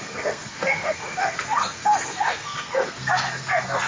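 Dutch Shepherd puppies at play giving a rapid string of short, high yips and barks, many dropping in pitch.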